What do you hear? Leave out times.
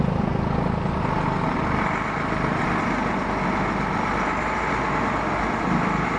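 Helicopter hovering low and setting down: steady rotor and turbine noise.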